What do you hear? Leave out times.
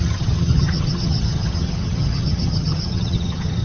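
Insects chirping in repeated, evenly pulsed high trills, over a steady low rumble.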